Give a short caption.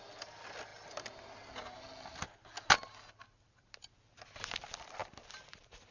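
Cassette being ejected from a tape deck: faint plastic rattling.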